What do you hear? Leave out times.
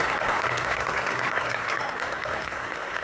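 Theatre audience applauding.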